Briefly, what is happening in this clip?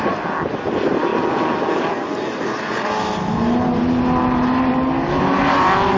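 Bilcross race cars lapping the track, their engines revving up and dropping back as the drivers shift and lift for corners, more than one engine heard at once.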